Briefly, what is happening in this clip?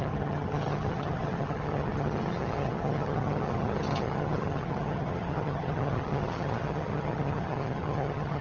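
Zeppelin NT airship's propeller engines droning steadily, heard from inside the gondola cabin as a strong low hum.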